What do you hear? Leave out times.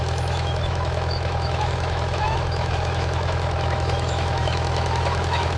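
Old crawler tractor's engine running steadily while it pulls an implement, its low, even beat growing gradually louder as the tractor comes closer.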